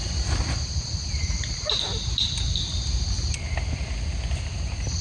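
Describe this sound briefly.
Steady, high-pitched insect chorus with a low rumble underneath.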